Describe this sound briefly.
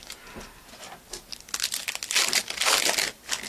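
Plastic trading-card pack wrappers crinkling and tearing as packs are ripped open and the cards handled.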